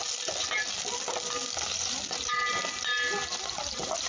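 Sliced red onion sizzling as it sweats in oil in a metal pot. A spatula stirs it, with short scrapes against the pot, the loudest about three seconds in.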